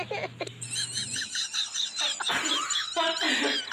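People laughing, with high-pitched squealing giggles in the first half and a single sharp cough-like burst about halfway through.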